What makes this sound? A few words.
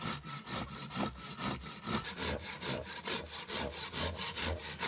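hand saw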